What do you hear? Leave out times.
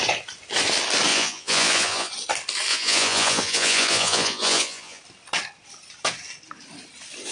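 Dry cut sugarcane leaves and stalks crunching and crackling.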